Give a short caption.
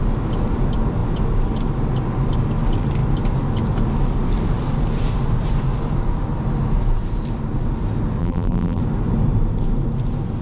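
Steady low tyre and road rumble inside the cabin of an Opel Corsa-e electric hatchback driving at highway speed.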